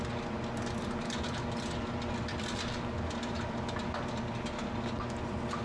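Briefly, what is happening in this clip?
Jars coming out of an enamelware boiling-water bath canner: a few scattered light clinks and clicks as the wire canning rack and the jar lifter knock against the glass jars and the pot. Under them runs a steady, even hum.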